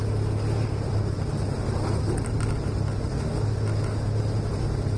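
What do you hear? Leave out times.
Car engine and tyre noise heard inside the cabin while driving on a snow-covered road: a steady low drone.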